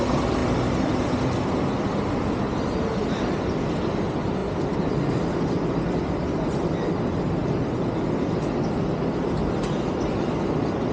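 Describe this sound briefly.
City street traffic: a steady rumble of cars driving and turning past.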